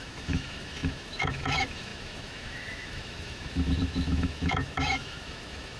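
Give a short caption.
Spinning balloon ride in motion.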